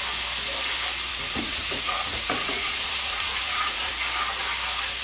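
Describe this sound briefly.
Minced garlic and sage sizzling steadily in melted butter in a skillet as they are sautéed until the garlic browns, with a wooden spatula stirring and scraping against the pan in small clicks.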